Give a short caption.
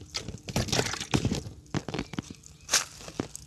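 Hands squeezing and rinsing raw beef slices in a steel bowl of water: wet squelches, drips and small splashes.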